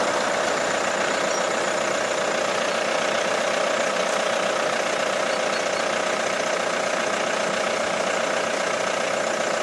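An engine idling steadily.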